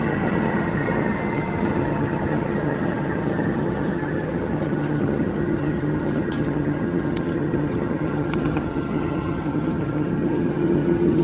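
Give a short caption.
Airbus A330-300's Pratt & Whitney PW4168A turbofans running at taxi power, heard inside the cabin as a steady hum with a held tone and higher whining tones that drift in pitch.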